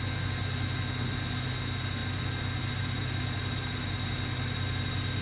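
Workshop air compressor running: a steady low hum with an even hiss.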